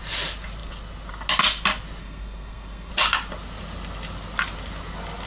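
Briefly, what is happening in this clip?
Plastic housing of a Yongnuo YN-560 flash head being pulled apart and handled: a scattering of sharp plastic clicks and knocks.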